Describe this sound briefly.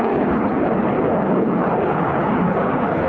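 Boeing F-15QA fighter jet in flight, its twin turbofan engines giving loud, steady jet noise.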